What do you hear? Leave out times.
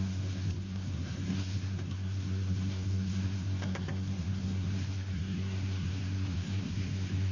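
Loud, steady low mechanical hum that does not change.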